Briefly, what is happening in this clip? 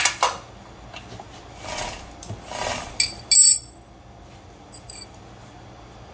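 Irregular metallic clicks and clinks of hand tools on the motorcycle's rear chain adjusters as the chain is tightened.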